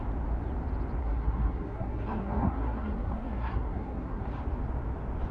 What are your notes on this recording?
surge of drill rattle coming from a house across the field. sounds of rubble being tossed into a container.